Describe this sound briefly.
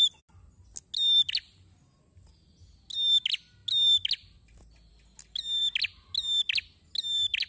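Prenjak (a small prinia-type songbird) calling loudly.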